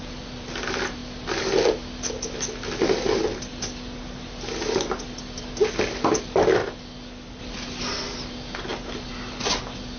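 Yokomo nanoQLO micro rock crawler's tyres and chassis scrabbling, scraping and knocking on a moulded recycled-paper terrain plate as it climbs, in irregular scuffs and taps over several seconds.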